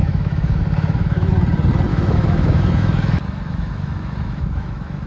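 A vehicle engine running steadily on the move, a low pulsing rumble with road and wind noise, which drops suddenly to a quieter level about three seconds in.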